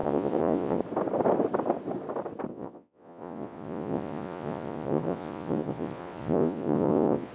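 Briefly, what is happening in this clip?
Gusty wind buffeting the camera microphone in uneven surges.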